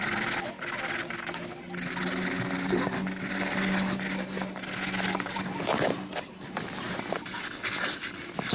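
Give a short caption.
Felt-tip markers scribbling and scratching across paper in quick colouring strokes, with a few sharp clicks scattered through.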